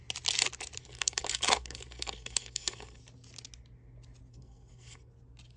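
A Pokémon TCG booster pack's foil wrapper being torn open and crinkled, loudest around one and a half seconds in. It goes on as softer crackling rustles before dying away past the halfway point.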